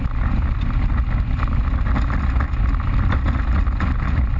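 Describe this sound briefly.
Off-road vehicle engine running steadily as it rides a trail, loud and mostly low-pitched, with a steady rushing noise over it.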